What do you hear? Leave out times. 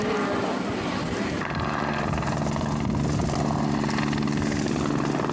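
Skoda Fabia Super 2000 rally car's two-litre four-cylinder engine at full throttle as the car passes at speed.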